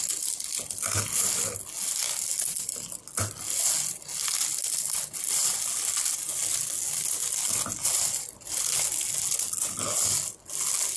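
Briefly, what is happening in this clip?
Scissors snipping through a folded bundle of pandan leaves, a long run of separate sharp snips at irregular spacing.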